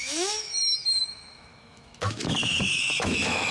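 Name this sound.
fireworks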